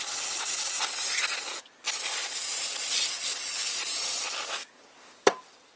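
Aerosol spray can fired through its red extension straw onto a small brass carburetor part in two long hissing bursts, the second lasting nearly three seconds. A single sharp click follows near the end.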